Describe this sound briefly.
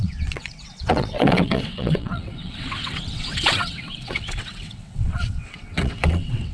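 Water splashing beside a kayak as a pike is handled and a landing net is swung and lifted out dripping.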